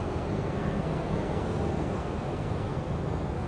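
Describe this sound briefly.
Steady road traffic of motorbikes and cars passing.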